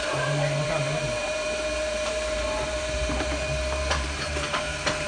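Industrial sewing machine running as a heavy sail is stitched: a steady motor hum with a constant whine, and a few sharp clicks.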